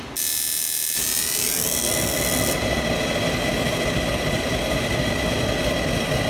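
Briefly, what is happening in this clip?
A commercial gas range burner being lit.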